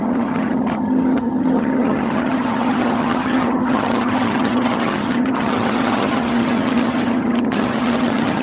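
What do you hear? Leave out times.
Can-Am XMR 1000 ATV's V-twin engine running at a steady cruising pitch.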